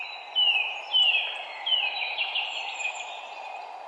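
Birds chirping in a spring forest: a string of quick falling chirps and trills, loudest in the first two seconds, over a steady rushing background.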